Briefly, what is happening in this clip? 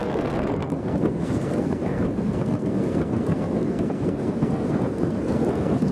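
Wind buffeting the microphone in a steady, rough rush, with water noise from a boat on open water underneath.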